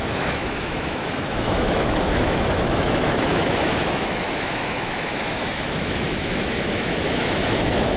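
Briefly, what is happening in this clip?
Ocean surf breaking on a sandy beach.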